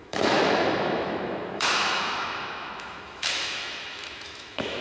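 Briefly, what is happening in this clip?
Ceremonial drill on a marble floor: boot stamps and a rifle being grounded as two soldiers halt and come to attention. There is a fainter knock.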